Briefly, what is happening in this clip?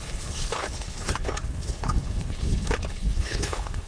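Crabs frying in hot mustard oil in a metal wok, sizzling and crackling. A metal spatula scrapes and knocks irregularly against the wok and a steel bowl as the fried crabs are lifted out.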